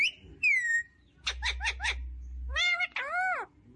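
Alexandrine parakeet calling: a rising then a falling high whistle in the first second, then a quick run of short chattering notes and two arching, word-like calls, with a low rumble under the chatter.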